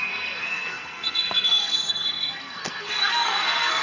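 Football ground ambience: voices shouting across the pitch, with a couple of dull knocks and a steady high tone that sounds twice. The crowd noise rises near the end.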